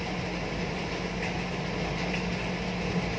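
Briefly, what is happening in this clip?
Steady rainfall, an even hiss with a few faint drips, over a constant low hum.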